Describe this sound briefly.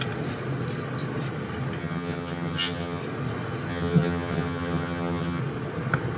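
Scattered light metallic clicks and taps as a scooter carburetor and small tools are handled and set down.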